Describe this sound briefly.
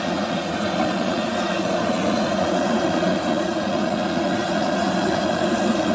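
A steady mechanical drone, like a motor running, unchanging throughout, with a hiss above it.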